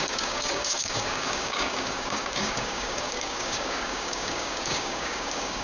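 A beagle puppy moving about and sniffing right at the camera: light, scattered ticks and patter, busiest between a half and two and a half seconds in, over a faint steady hiss.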